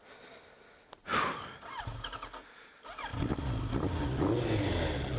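A sharp gasp of breath, then about three seconds in the Suzuki Bandit 1200's inline-four engine comes in and runs at a steady low speed.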